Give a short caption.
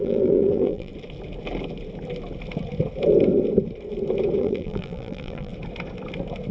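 Muffled water sloshing and gurgling around a snorkeler's camera in the water.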